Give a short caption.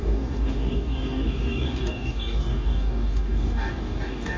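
Road traffic running under a low rumble, with vehicle horns honking in short, quick beeps.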